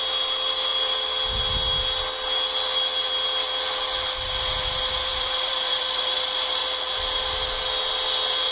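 DeWalt DW660 cutout-tool spindle on a Shapeoko 2 CNC router running with a steady high whine as its straight-flute end mill cuts the outline of a thin wooden part. A vacuum hose held at the cutter draws up the sawdust alongside.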